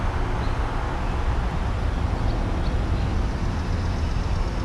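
Steady low outdoor rumble with a few faint, short high chirps.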